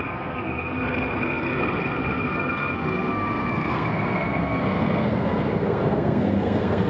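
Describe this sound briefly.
Boeing 747's four turbofan engines at climb power as the jumbo jet passes directly overhead. The jet noise is loud and steady.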